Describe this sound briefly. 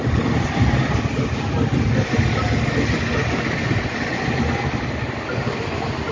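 Engine and road noise of a moving vehicle: a steady, unbroken low rumble.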